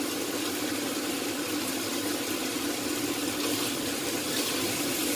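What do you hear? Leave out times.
Stir-fry of long beans, tempeh and chicken gizzards sizzling steadily in a steel wok, with a metal spatula scraping and clinking against the pan a few times.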